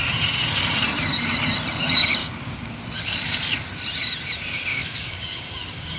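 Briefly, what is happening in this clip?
Axial SCX24 Deadbolt mini RC crawler's electric motor and gearbox whining under throttle.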